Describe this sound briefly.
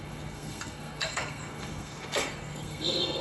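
Scattered sharp clicks and light knocks of computer hardware being handled and fitted during a CPU cooler install, irregularly spaced, over a steady low hum.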